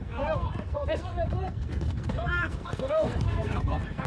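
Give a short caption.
Footballers' short shouted calls on an open pitch, with wind rumbling on the microphone.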